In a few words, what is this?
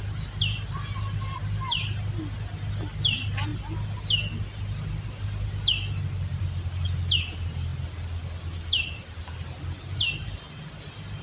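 bird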